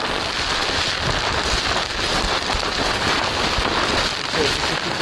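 Heavy rain drumming on a tent's fabric, heard from inside the tent as a loud, dense, steady patter.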